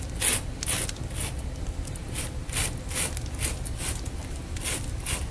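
Natural-looking sausage casing being pushed and bunched by hand onto a plastic sausage-stuffing tube: faint, soft rustling squishes, about two or three a second.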